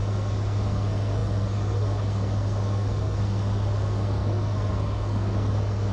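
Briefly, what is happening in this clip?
Steady drone of an aircraft cabin in flight: a strong low hum with a slow, pulsing beat above it, under an even rushing noise.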